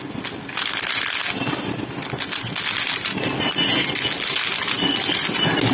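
Plastic 3x3 speed cube being turned fast, its layers clicking and rattling in irregular flurries. About five and a half seconds in, a sharper knock as the solved cube is set down on the wooden table.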